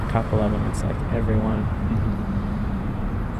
Downtown, Calgary, AB, Canada - King Eddy - Tear it down
This is my Village
Tomas Jonsson
9 April 2012, 10:11